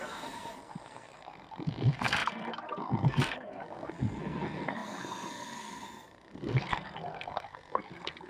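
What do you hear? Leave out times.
Scuba diver breathing through a regulator underwater, heard close up.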